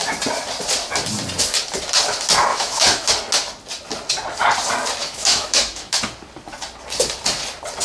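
Vizslas and a small mixed-breed dog playing together: dog whimpers mixed with many quick clicks and scuffles of paws and claws on a wooden floor.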